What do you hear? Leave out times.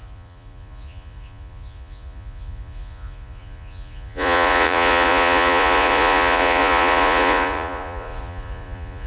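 Air horn of an approaching EMD SD70ACe freight locomotive sounding the grade-crossing signal: two long blasts, one short.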